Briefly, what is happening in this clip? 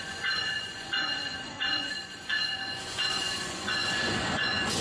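Passing Amtrak California bilevel passenger train: a short horn blast from the leading cab car.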